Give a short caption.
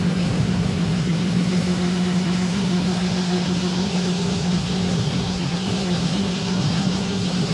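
Straight-piped combine engine running steady at working speed while the unloading auger empties soybeans into a truck.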